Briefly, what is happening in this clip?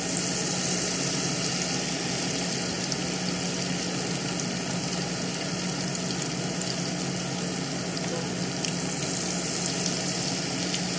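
Battered onion and cabbage fritters deep-frying in hot oil in a cast-iron skillet: a steady sizzle and bubbling with occasional sharp crackles.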